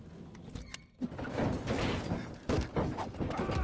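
A rapid series of heavy thuds and bangs, one after another from about a second in, with a falling tone coming in near the end.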